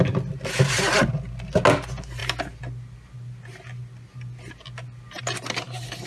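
A VHS tape and its plastic case being handled: rustling and scattered plastic clicks, with one sharp snap just before two seconds in.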